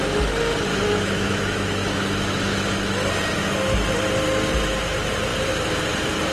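Armored military jeep's engine idling steadily, with a few brief low bumps.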